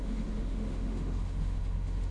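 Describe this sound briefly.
MAZ 206 city bus heard from inside the cabin while under way: a steady low diesel engine drone with road rumble.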